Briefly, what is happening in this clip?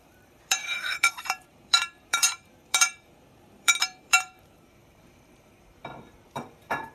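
Metal spoon clinking and scraping against a plate and the rim of a cooking pot as seasonings and chopped scallions are scraped into the pot.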